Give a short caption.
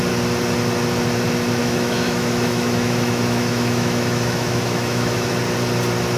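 Microwave oven running with a steady low hum.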